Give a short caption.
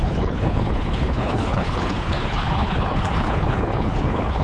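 Steady wind noise buffeting an action camera's microphone as it rides at racing speed in a pack of road cyclists.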